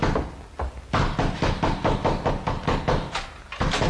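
Rapid, insistent knocking on a door, about six or seven knocks a second, in two runs: the first stops about half a second in, and the second starts about a second in and goes on almost to the end.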